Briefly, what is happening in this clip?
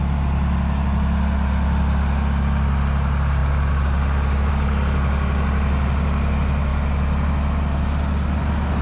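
Heavy diesel trucks, among them a Hino 22-wheel dump truck, driving past.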